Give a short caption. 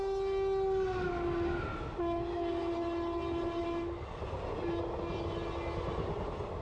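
A passing Indian express train.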